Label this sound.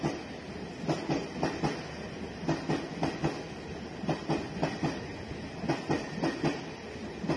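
train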